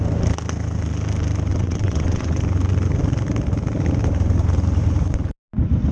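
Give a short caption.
Sport motorcycle engines running under way as a group rides together.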